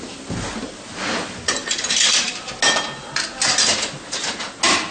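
Coins dropped into a drinks vending machine's coin slot, clicking and rattling through the coin mechanism in a string of sharp metallic clicks.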